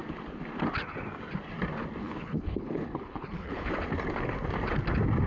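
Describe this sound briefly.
Enduro dirt bike engine running.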